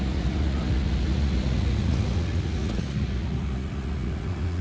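Diesel engine of a Liebherr LB30 drilling rig running steadily, a low even drone.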